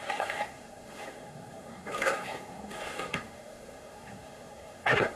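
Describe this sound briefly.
A paddle hairbrush being drawn through long hair, with hands handling the hair: several soft rustling strokes and a small click.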